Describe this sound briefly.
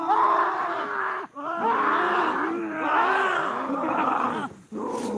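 Several men's voices yelling and groaning over one another in a scuffle.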